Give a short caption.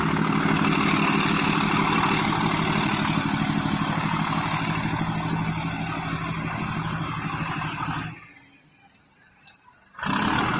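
Boat engine running steadily.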